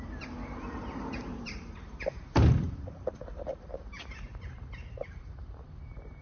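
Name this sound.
car bonnet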